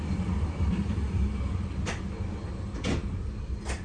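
Berlin U-Bahn F-type train running, heard from the driver's cab: a steady low rumble that slowly gets quieter, with three sharp clicks about a second apart in the second half.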